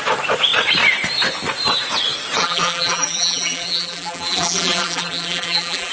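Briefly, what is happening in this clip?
Dholes (Asian wild dogs) squabbling at close quarters: a busy string of short, high squeaks, chirps and yelps with quick snaps and scuffling. A thin, high whistle recurs a few times.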